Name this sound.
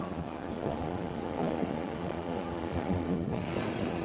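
train horn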